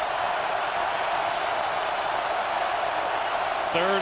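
A large stadium crowd making a steady, loud wall of noise as the offense sets up before the snap.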